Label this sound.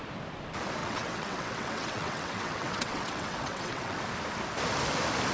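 creek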